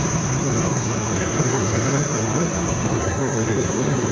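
Crickets trilling steadily in one high, thin, unbroken tone over a low background rumble.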